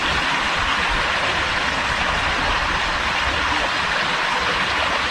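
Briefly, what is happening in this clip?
Small stream flowing over stones, a steady rushing and babbling of water.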